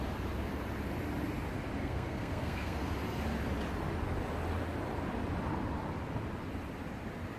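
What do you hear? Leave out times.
Steady outdoor noise with a low, fluctuating rumble and a rushing haze: road traffic and wind around a bridge over a fast-flowing, swollen river, with no single sound standing out.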